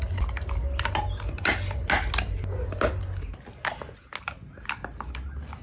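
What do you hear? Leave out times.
A chocolate Labrador retriever chewing and crunching food.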